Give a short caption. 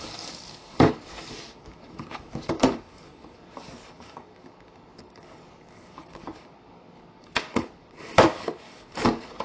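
Plastic shrink wrap crinkling and tearing as it is cut and pulled off a cardboard box, with sharp taps and knocks from the box and cutter being handled.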